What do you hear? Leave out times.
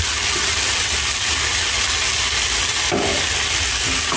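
Water spinach sizzling as it is stir-fried in a hot pan, with a metal spatula clicking against the pan now and then. A low hum comes and goes underneath.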